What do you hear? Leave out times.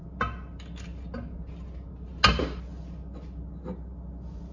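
Kitchen handling sounds by a non-stick wok: a few short knocks as the oil bottle and utensils are set down.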